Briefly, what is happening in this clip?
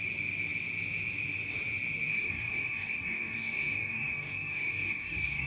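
Crickets chirping in a steady, unbroken shrill chorus.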